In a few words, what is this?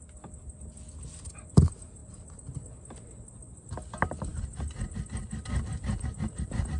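kitchen utensils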